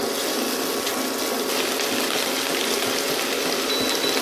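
Strips of beef fillet sizzling in hot oil and butter in a stainless steel sauté pan as pieces are laid in, a steady hiss with small pops. Near the end, a short beep from the induction hob's touch control.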